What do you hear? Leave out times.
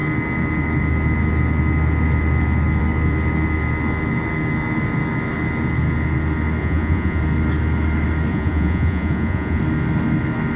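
Boeing 737-800 cabin noise in flight, heard from a window seat beside the wing: the CFM56-7B turbofans drone steadily over the rush of airflow.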